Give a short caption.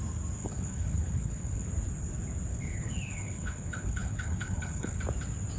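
Evening outdoor ambience: a steady high-pitched insect drone over a low background rumble.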